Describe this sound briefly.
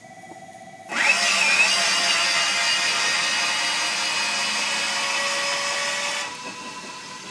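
A push-button click.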